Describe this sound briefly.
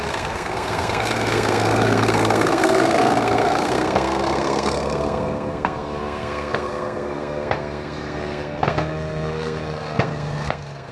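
The large-displacement petrol engine and propeller of a 50% scale clipped-wing Piper Cub RC plane in flight, rising and falling in pitch and loudness as it manoeuvres.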